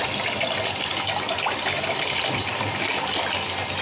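A stream of water pouring into a plastic basin of water, a steady trickling and splashing with many small sharp splashes and drips scattered through it.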